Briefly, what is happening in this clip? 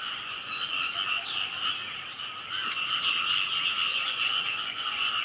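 Night chorus of frogs and insects: many frogs calling at once, over steady, high-pitched insect trills.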